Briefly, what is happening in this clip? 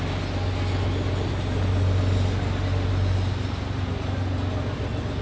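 Motorboat engine running with a steady low hum that swells a little now and then.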